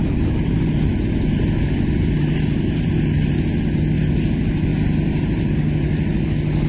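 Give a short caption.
Heavy dump truck's diesel engine running steadily, with a deep hum.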